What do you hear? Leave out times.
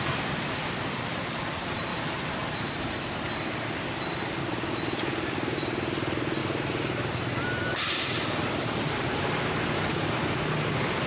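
Steady outdoor background noise.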